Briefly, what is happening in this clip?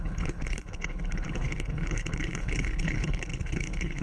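Steady wind buffeting on the microphone and tyre rumble from a road bike rolling at speed on asphalt, heavy at the low end.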